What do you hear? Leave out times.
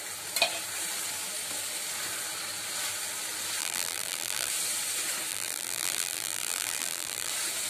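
Potatoes, fox nuts (makhana) and masala sizzling in oil in a kadhai while a wooden spatula stirs them through.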